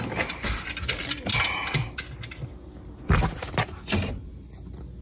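Handling clatter from work on a car's transmission drain bolt and drain funnel: rustling and light clicks, a sharp knock about three seconds in, then a few lighter clicks.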